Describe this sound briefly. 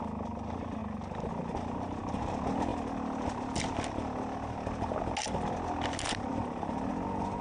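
Enduro motorcycle engine running steadily, wavering a little in pitch, with a few sharp knocks.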